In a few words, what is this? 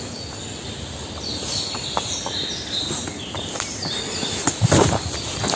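birdsong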